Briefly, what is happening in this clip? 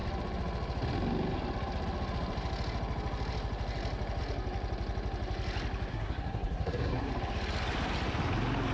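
Honda CT125's single-cylinder four-stroke engine running steadily as the bike rides a rough dirt trail, with scattered knocks from bumps.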